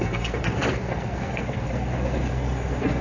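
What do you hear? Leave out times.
Vehicle engine running steadily, heard from inside the cab while driving, with scattered small clicks and knocks over the engine hum.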